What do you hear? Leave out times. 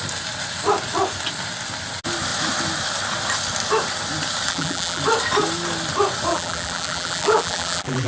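A steady hiss of nettle leaves sizzling in a metal wok over a wood fire, with several short calls breaking in.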